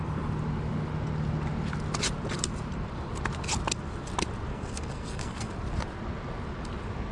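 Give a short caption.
Steady rush of water pouring through a dam's spillway gates, with scattered clicks and scrapes from handling a freshly caught fish and tackle on rock.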